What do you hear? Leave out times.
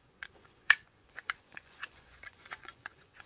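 Plastic clicks, snaps and scrapes from a smoke detector being taken apart by hand and with a screwdriver, its black optical chamber unclipped from the base. Irregular single clicks.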